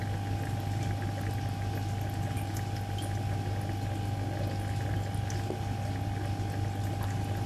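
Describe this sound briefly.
Aquarium pump running: a steady low hum with a thin higher tone over it, and faint water bubbling and scattered small ticks.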